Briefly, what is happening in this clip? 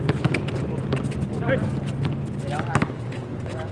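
Pickup basketball game on an outdoor court: the ball bouncing and players' shoes on the court, many short knocks through the whole stretch, with indistinct player voices calling out.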